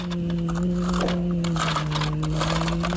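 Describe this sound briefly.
A plastic toy excavator bucket scraping and digging through loose dirt and small stones, giving scattered crunching clicks. Under it runs a steady droning tone that slowly dips in pitch and rises again.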